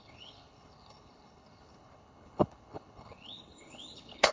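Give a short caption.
Silenced air rifle firing at a grey squirrel.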